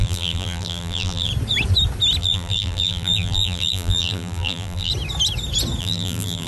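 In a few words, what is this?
duckling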